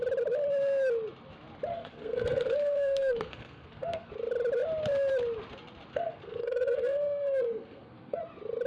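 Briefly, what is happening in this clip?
Barbary dove (puter) giving its courtship bow-coo.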